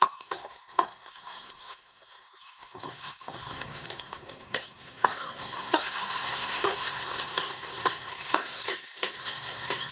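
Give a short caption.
Chopped onions and tomatoes sizzling in hot oil in a pan, with a spatula scraping and tapping against the pan as it stirs.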